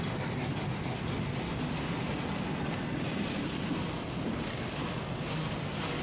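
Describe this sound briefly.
CSX intermodal freight train's trailer-carrying flatcars rolling past at close range: steel wheels on the rails making a steady, loud running noise.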